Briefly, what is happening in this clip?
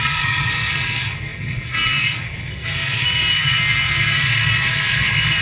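Sound-equipped model GP9 diesel locomotive blowing its horn in the grade-crossing pattern.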